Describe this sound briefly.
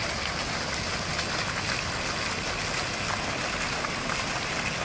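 Fountain jets and a stepped cascade splashing into a water basin: a steady rushing splash with small scattered drips.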